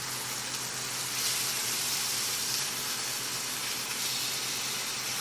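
Chuck roast sizzling as it sears in a hot cast-iron skillet, the sizzle swelling about one and a half seconds in as the meat is turned onto its second side. A steady low hum runs underneath.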